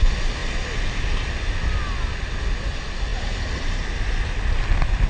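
Shallow ocean surf: broken waves and foaming whitewater washing in, a steady rushing noise with a deep rumble underneath.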